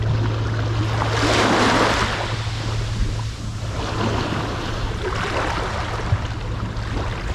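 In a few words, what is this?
sea waves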